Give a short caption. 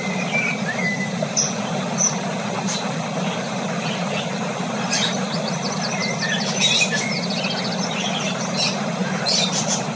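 Cockatiel pecking and husking seeds from a millet spray: sharp little clicks with scattered short, high chirps, over a steady low hum.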